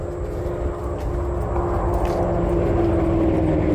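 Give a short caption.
Horses walking on a dirt trail, with a few scattered hoof clops.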